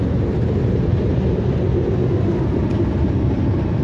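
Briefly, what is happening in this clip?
Freight train cars rolling past at close range: a steady, unbroken rumble of steel wheels on the rails.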